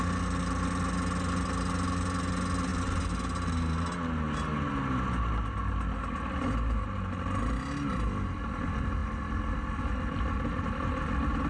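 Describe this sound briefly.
Scooter engine running at a steady pitch.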